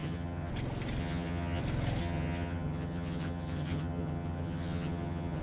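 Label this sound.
boat engine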